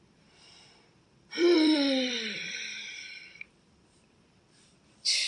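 A person's voice drawn out in one long, wordless sound that slides down in pitch for about two seconds. Near the end comes a short, breathy hiss of an exhale.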